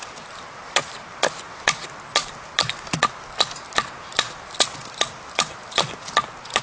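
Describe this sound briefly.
Hatchet chopping into a log on a chopping block, hewing it flat.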